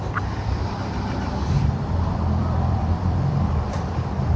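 Off-road 4x4 vehicle engine running steadily.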